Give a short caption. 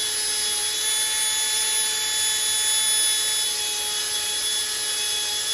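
A small electric motor runs steadily with a constant whine, over a scratchy sound of Tulsi wood being worked.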